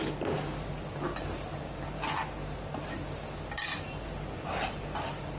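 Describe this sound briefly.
Mashed potato and bread crumbs being mixed by hand in a nonstick pan: soft rubbing with about half a dozen scattered light knocks and clinks against the pan, over a faint steady low hum.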